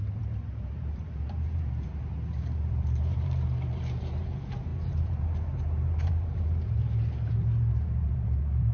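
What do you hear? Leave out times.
Steady low mechanical rumble and hum of a running motor, with a few faint clicks and taps from eating off takeout plates.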